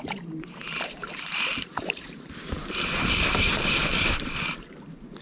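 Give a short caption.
Fly reel's ratchet clicking in short spells as a hooked trout is played.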